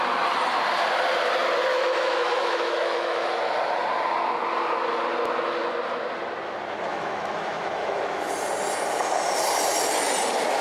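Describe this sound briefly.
East Coast express trains passing through a station at speed. First an electric train runs away with a steady hum and tones gliding up and down.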